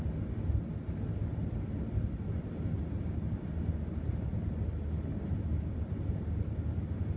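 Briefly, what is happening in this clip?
Steady cabin noise of a car cruising at motorway speed: a constant low rumble of tyres and engine.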